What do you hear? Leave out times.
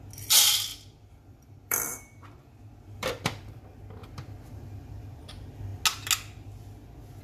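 Several short clicks and clatters of small metal coffee tools being picked up and set down on a counter, one a longer rattle, over a steady low hum.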